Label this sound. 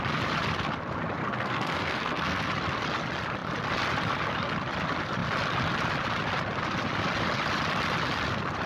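boat water noise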